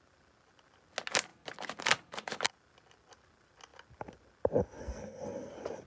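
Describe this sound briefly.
Crinkling and rustling of plastic packaging being handled, mixed with light knocks, in two bursts.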